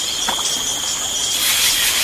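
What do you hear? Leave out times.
Insect chorus trilling steadily at a high pitch, with a fainter pulsing call above it.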